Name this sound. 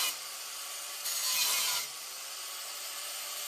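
air hammer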